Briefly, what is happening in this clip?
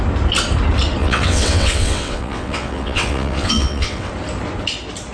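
Metal spoons and chopsticks clinking and scraping against bowls and a metal tray while two people eat, in scattered short clicks.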